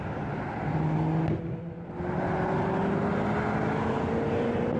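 Road traffic passing, with one car's engine note rising steadily as it accelerates. A single sharp bang from an aerial firework cracks about one and a half seconds in, the loudest sound, and a fainter pop comes near the end.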